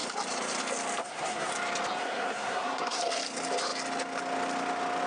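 A northern red oak round cracking and splintering as it is forced through the 7-way box wedge of an Eastonmade 12-22 commercial log splitter: many sharp cracks over the steady drone of the machine.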